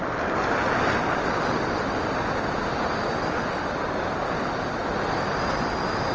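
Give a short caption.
Air rushing past the Kunai warmliner glider's airframe while it glides with its electric motor off and the folding propeller folded back. It is a steady rushing hiss that swells and eases, with a faint high whistle drifting up and down in pitch.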